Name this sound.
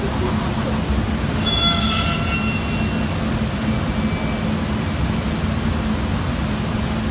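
CNC router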